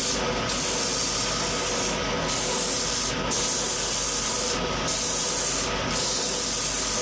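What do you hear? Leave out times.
Wood lathe running with a wooden speaker horn spinning on it, being sanded by hand on the inside: a steady rubbing over the motor's hum.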